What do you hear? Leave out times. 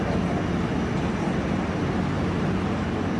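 Steady mechanical hum of a café kitchen, with a few sharp knocks of containers and utensils being handled.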